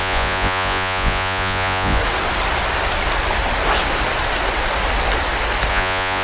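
Steady rain falling, an even hiss with scattered individual drops ticking close by.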